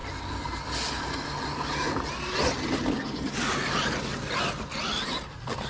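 Traxxas Maxx 4S radio-controlled monster truck driving across turf, its brushless motor whining up and down in pitch as it speeds up and slows, over tyre noise, with a sharp knock near the end.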